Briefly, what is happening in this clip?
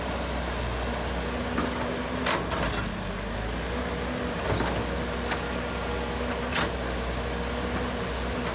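Caterpillar tracked excavator's diesel engine running steadily while digging, with a steady whine over the low rumble.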